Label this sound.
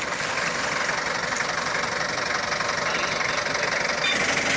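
forklift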